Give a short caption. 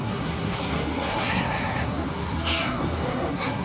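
Cats meowing in several short, high calls.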